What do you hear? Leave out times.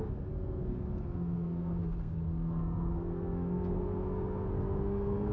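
Ferrari Roma's twin-turbo V8 heard from inside the cabin, driven hard: the engine note climbs in pitch under acceleration and drops back sharply several times, with steady stretches between.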